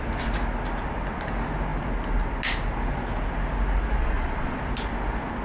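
Clicks from a Canon EOS M50 mirrorless camera body as it is handled: a few faint clicks, then one sharp loud click a little before halfway and a smaller sharp click near the end.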